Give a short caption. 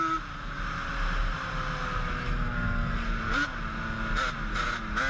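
Sport quad's engine running under way as it is ridden.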